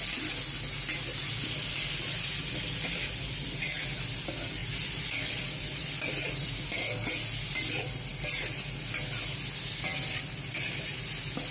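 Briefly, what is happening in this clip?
Diced food sizzling in a wide frying pan while a metal spatula stirs and tosses it, scraping and clicking against the pan.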